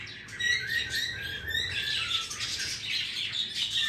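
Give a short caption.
A flock of pet budgerigars chattering together: a dense run of short, high chirps and warbles, with a few brief lulls.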